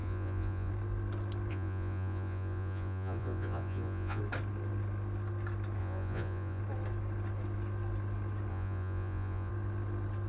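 Steady hum of a hot-air rework station blowing while the charging IC is lifted off an iPhone logic board, with a few light clicks, the sharpest about four and a half seconds in.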